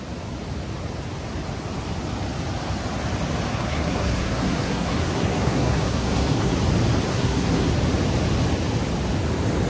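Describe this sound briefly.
Waterfall and rapids: a steady rush of falling water that grows gradually louder.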